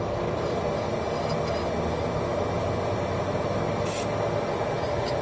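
Two short hisses of a PTFE dry-lubricant aerosol spray can, one near the start and another about four seconds later, lubricating a freshly serviced padlock. Under them runs a steady low rumble.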